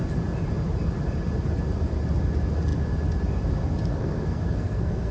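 Room tone: a steady low rumble with a faint, thin high tone above it.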